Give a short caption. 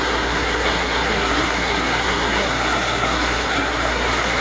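Crawler paddy tractor's diesel engine running steadily under load while plowing a flooded rice field, a continuous low rumble with a constant hum.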